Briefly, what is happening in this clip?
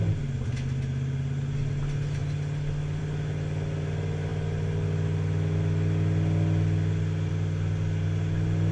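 Engine of a vehicle towing a boat, running steadily on the road.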